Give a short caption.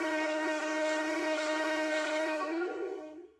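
Diesel locomotive air horn sounding a chord of several notes.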